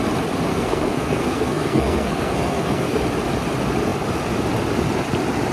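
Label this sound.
rushing noise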